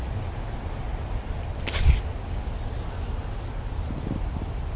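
Steady, high-pitched drone of a chorus of insects, over a low rumble. A short click about two seconds in.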